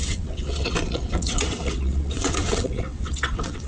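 A person biting into and chewing a mouthful of burrito, heard close up as an irregular run of small wet clicks and crunches.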